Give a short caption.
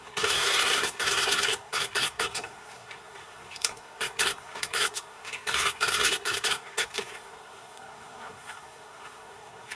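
Bernina sewing machine stitching thin leather in repeated short runs, stopping and starting as the piece is turned around a curved seam.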